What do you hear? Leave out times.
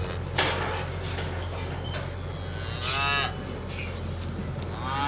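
Cattle mooing and bawling in a pen.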